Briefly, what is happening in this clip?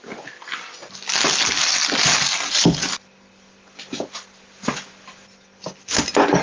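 Kitchen work sounds: scattered knocks and handling, two longer stretches of loud dense noise.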